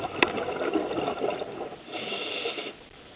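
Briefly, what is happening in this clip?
Scuba regulator breathing heard underwater.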